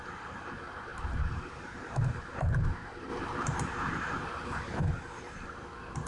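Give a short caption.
Scattered computer keyboard keystrokes and mouse clicks as values are typed into form fields.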